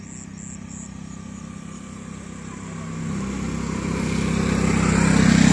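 Engine hum of a motor vehicle, low and steady, growing louder from about halfway through and loudest at the very end as it comes close.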